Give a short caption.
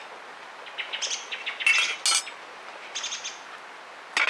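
Light clinks and knocks of small objects being handled by hand, in a few short clusters.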